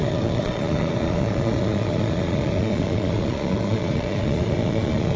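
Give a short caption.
Deep freezer's refrigeration condensing unit running: a steady hum of the compressor and condenser fan motor.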